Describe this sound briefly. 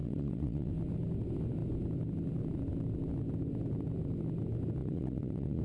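Cabin noise of a Boeing 747-400's General Electric CF6-80C2 turbofans at takeoff thrust, heard from a window seat over the wing during liftoff and initial climb. It is a loud, steady rumble with a low, even drone.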